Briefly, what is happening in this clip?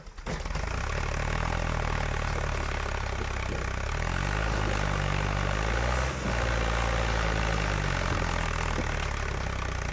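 Sonalika tractor's diesel engine idling.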